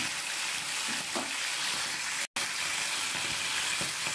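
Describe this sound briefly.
Pomfret fish frying in hot mustard oil in a non-stick pan: a steady, loud sizzle while a spatula turns the pieces.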